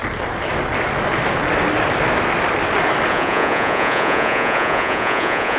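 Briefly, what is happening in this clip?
Audience applauding.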